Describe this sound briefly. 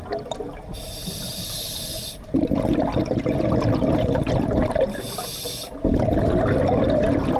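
Scuba breathing heard underwater through a regulator. Long rushes of exhaled bubbles alternate with short hissing inhalations, several breaths in turn.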